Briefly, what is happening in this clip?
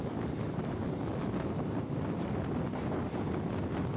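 Wind buffeting the microphone held out at the open door of a moving passenger train coach, a steady loud rush over the coach's running noise.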